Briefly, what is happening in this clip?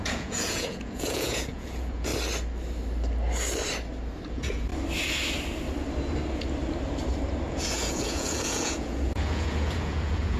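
Spicy sauce-coated noodles being lifted and tossed in a bowl with chopsticks to mix them: a series of short wet slapping and scraping sounds over a steady low rumble.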